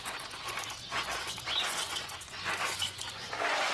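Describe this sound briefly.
Wood chips shaken out of a metal box onto a heap of charcoal in a kettle grill, rattling and scattering in several short bursts.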